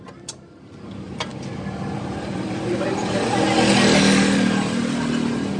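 Motor vehicle engine growing steadily louder to a peak about three and a half seconds in, then easing off.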